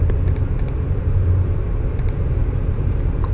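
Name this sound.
computer mouse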